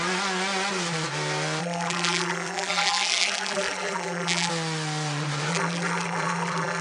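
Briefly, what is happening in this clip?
Renault Clio 2 touring race car's engine at racing pace, heard from inside the cabin, its pitch repeatedly climbing under acceleration and dropping back on gear changes and braking.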